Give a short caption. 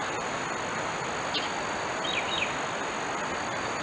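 Steady insect hum with scattered short, high bird chirps, some coming in quick little clusters.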